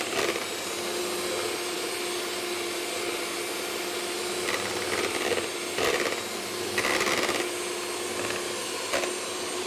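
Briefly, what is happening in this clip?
Kenwood electric hand mixer running steadily, its twin beaters whisking egg whites and sugar in a bowl.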